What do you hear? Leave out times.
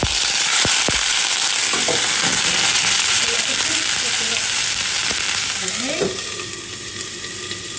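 Pieces of old hard chicken dropped into hot ghee in a stainless steel pot, sizzling loudly at once and slowly dying down.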